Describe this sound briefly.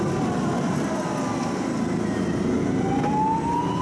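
Tram running on its rails, a steady rumble heard from on board.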